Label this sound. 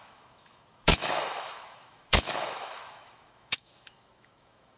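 pistol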